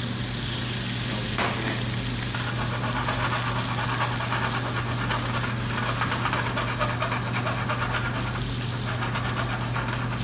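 Butter and Marsala sauce sizzling and bubbling around chicken and mushrooms in a skillet on a portable gas burner, crackling more busily in the middle stretch. One sharp click about one and a half seconds in, over a steady low hum.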